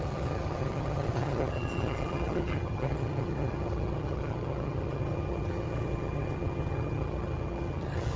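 Sotetsu 9000 series train's sliding doors closing, with a short high chime and a thud about two seconds in. Under it runs the steady hum of the standing train car's equipment.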